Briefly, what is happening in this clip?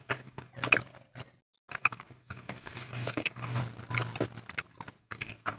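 Close-miked eating sounds: fingers squishing and mixing curried rice and chicken on a plate, with wet chewing and mouth clicks.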